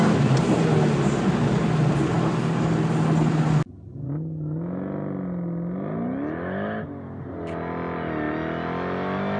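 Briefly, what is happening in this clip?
Supercharged SVT Cobra 4.6-litre V8s accelerating hard in a string of short clips, the supercharger whine climbing with the revs and dropping back again and again; the later clips are a Whipple twin-screw supercharger.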